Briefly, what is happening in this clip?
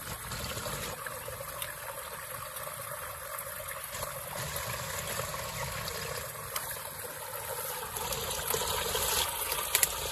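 Steady trickle of running water, like a small stream.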